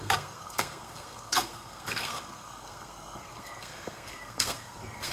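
Metal tongs clicking and scraping against a frying pan as linguine in a creamy sauce is tossed and stirred: a few sharp clicks over a faint hiss.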